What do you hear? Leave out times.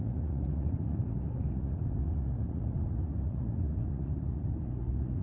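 Airbus A350-900's Rolls-Royce Trent XWB turbofan engines spooling up to takeoff thrust, heard inside the cabin.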